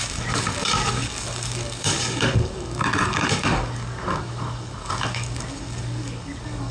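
Kitchen scissors snipping through a crisp pan-fried instant-noodle cake, giving clusters of crunchy crackles, the longest run about two to three and a half seconds in.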